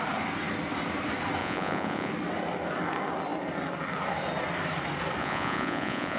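An aircraft's engine noise as it flies a display pass, loud and steady, with the pitch sliding down around two and a half to three and a half seconds in as it goes by.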